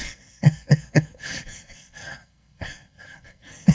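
Laughter: a run of short, breathy laughs with a few sharp voiced bursts about a second in, and the loudest burst near the end.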